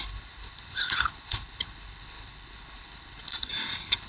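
Sharp plastic clicks and taps from a hinged plastic hair-chalk compact being handled: a handful of separate clicks, the loudest near the end.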